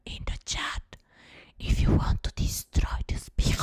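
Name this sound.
whispering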